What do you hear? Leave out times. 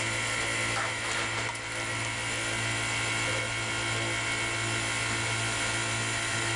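A single-phase 3-ton Climate Master water source heat pump running in heating mode, heard up close with its panel open: a steady mechanical hum from its compressor and blower.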